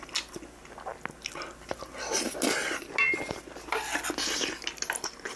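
A man chewing a mouthful of rice, with wet mouth sounds and small clicks, and a short metallic clink of a spoon against a stainless steel bowl about three seconds in.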